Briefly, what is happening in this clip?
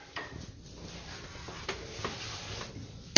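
Footsteps going down wooden stairs: a few soft steps.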